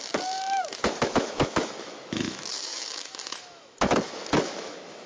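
Consumer fountain firework spraying sparks, hissing with a rapid run of sharp crackling pops. About four seconds in come two loud bangs half a second apart, after which the crackle dies away.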